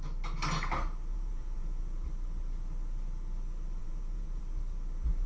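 A steady low hum, with a short clatter of something being handled under a second in.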